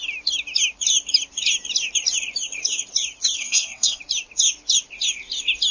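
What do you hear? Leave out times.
Common blackbird nestlings begging as a parent comes to feed them.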